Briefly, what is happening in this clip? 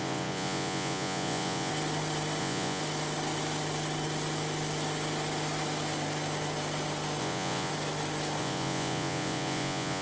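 Tow boat's engine running at a constant speed while pulling a water skier, an unchanging drone with a steady hum, under a steady rushing hiss from the wake and wind.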